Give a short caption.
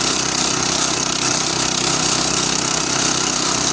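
Small air-cooled petrol engine of a two-wheel walking tractor running steadily at an even speed.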